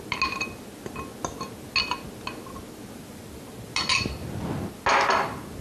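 Metal fork tapping and scraping against a glass mixing bowl, giving a series of short ringing clinks in small groups, with the loudest clink near the end.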